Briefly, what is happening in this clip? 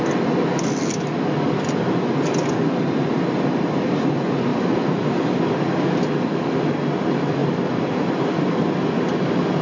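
Steady cockpit noise of a Boeing 767 in flight on approach: an even rush of airflow and engines.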